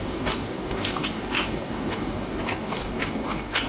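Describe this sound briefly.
A person chewing a mouthful of smoked steak.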